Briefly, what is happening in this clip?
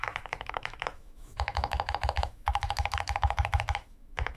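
Fast typing on a custom mechanical keyboard: an OwLab Spring with lubed Alpaca linear switches, an FR4 plate and Cherry-profile PBT keycaps. It gives a dense run of keystroke clacks broken by a few short pauses.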